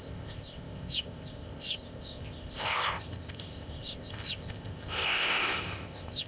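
Small birds chirping in the background, short quick calls scattered throughout, over a steady low ambient hum, with two soft rushing swells about two and a half and five and a half seconds in.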